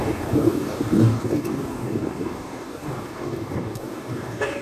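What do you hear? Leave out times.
City street traffic noise.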